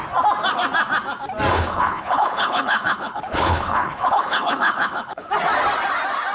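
Laughter in rapid choppy bursts, with a short loud outburst about every two seconds.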